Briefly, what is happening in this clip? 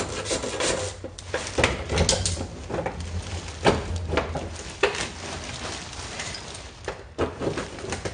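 Screwdriver working out the screws of a scooter's plastic side panel: many irregular clicks and small knocks of the tool against the screws and the plastic.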